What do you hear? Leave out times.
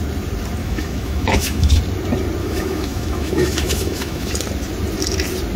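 Small plastic puzzle pieces clicking and tapping against each other as they are slid and fitted together.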